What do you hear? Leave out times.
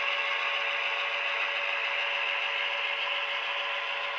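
Model diesel locomotive's sound decoder playing a steady diesel engine sound through its small speaker, mixed with the whir of the running model, slowly fading as it pulls away. The engine runs on evenly with no dynamic brakes cutting in, the sign that the decoder fix has worked.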